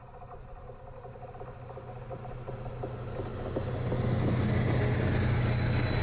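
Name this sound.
diesel train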